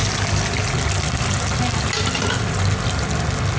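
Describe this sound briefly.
Chicken-boiling broth poured into a hot pan of fried chicken and garlic.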